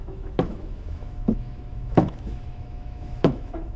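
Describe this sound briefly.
Footsteps climbing a steep wooden open-tread staircase.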